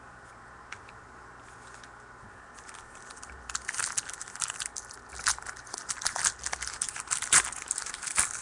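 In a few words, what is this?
foil wrapper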